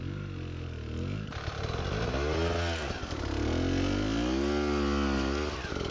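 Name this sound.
dirt bike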